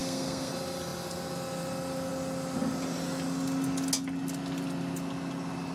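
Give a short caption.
Volvo excavator's diesel engine and hydraulics running steadily as the loaded bucket swings over.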